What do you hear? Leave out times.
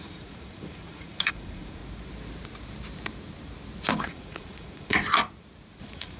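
Glossy slime being squeezed, folded and stretched by hand: irregular sticky crackles and small pops, with quiet gaps between.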